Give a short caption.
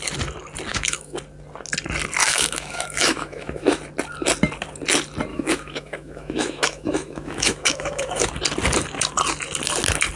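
Close-miked eating: crunchy bites of crispy fried chicken and wet chewing, irregular and continuous.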